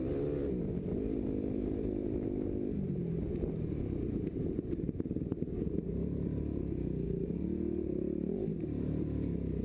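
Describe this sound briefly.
250cc motocross bike's engine, heard from the rider's helmet camera, revving up and down over and over as it is ridden hard around a dirt track, with the bike rattling over the ruts.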